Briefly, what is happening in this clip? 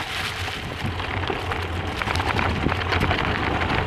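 Bicycle tyres rolling over a gravel track, a steady crunching hiss dotted with sharp clicks and rattles as stones are kicked up and the bike jolts over bumps, over a steady low rumble.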